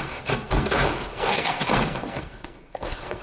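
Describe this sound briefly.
Corrugated cardboard being ripped and torn apart by hand in irregular bursts, with sharp snaps and thuds as pieces are wrenched off and dropped on a hard floor.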